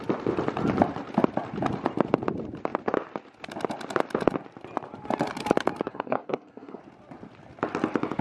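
Paintball markers firing: many sharp pops of shots, with two fast strings of rapid fire about halfway through.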